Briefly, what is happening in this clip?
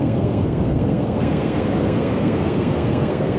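Pacific surf breaking steadily on a sandy beach: a continuous low rushing of waves, with wind on the microphone.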